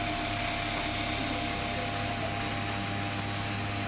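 Steady room tone: a low electrical-sounding hum with a faint steady higher tone over a light hiss, with no distinct events.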